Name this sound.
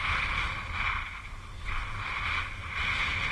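snow sliding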